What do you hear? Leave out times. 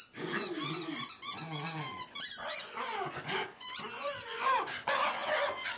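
A corgi and a Shiba Inu growling in play as they tug at a toy between them.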